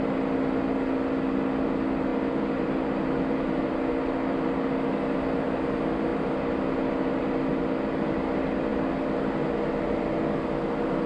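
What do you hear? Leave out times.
Jeep Wrangler JL running at a steady engine speed: a constant drone with an unchanging hum.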